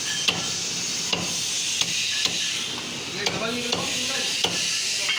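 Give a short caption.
Butcher's cleaver chopping mutton on a wooden block.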